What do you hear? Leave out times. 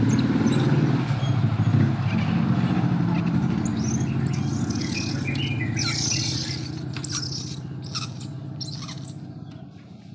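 A baby macaque gives repeated short, very high-pitched squeals over the low drone of a motor vehicle engine.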